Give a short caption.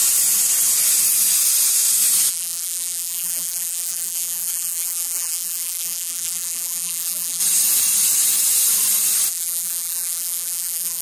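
CNC plasma torch cutting metal: a loud steady hiss from the arc.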